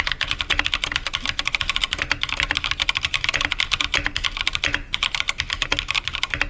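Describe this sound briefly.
Steady typing on a custom mechanical keyboard with Novel Keys Cream linear switches, their springs lubed with Krytox 205g0, on a POM plate in a brass-weighted Sirius case, with KAT Alpha PBT keycaps. A rapid clatter of keystrokes and space-bar hits, with a few short pauses.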